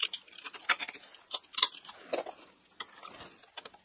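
Irregular small clicks and scrapes of a screwdriver working at a flush-mounted wall socket, as the socket insert is loosened and pulled out of its box.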